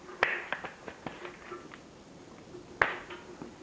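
Homemade spring-powered pump-action BB shotgun being worked and fired: two sharp snaps, one near the start and one about two and a half seconds later, with a few lighter clicks between them.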